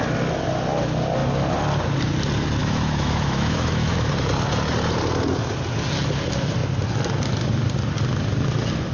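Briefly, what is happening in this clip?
Enduro dirt bike engines revving up and down under load as riders climb a loose, rocky slope, the pitch rising and falling with the throttle.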